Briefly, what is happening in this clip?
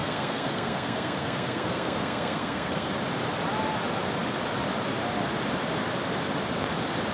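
River rapids rushing over stones: a steady, even rush of white water.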